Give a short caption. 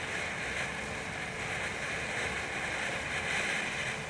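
Firework fountain burning with a steady hiss as it sprays sparks.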